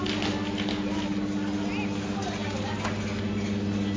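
Supermarket background noise: a steady low hum with faint chatter of shoppers and a few light clicks.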